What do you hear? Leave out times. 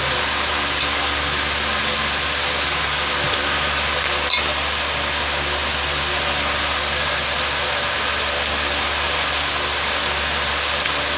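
Steady background hiss in a small room.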